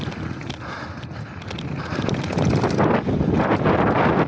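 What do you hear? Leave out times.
Wind rushing over an action camera's microphone at riding speed, mixed with knobby mountain-bike tyres rolling over dusty dirt and loose stones and the bike knocking and rattling over bumps. The noise is steady and loud apart from two brief lulls.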